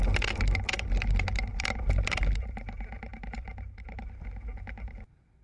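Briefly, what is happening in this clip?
Kite buggy rolling fast over hard, gravelly dirt, heard from a camera mounted on the buggy: wind buffeting the microphone over a low rumble, with rattles and clicks from the wheels and frame.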